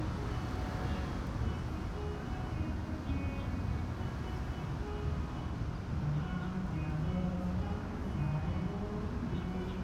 Labor Park, Kaohsiung - Community Centre
An old man is singing traditional folk songs, Sony PCM D50
高雄市 (Kaohsiung City), 中華民國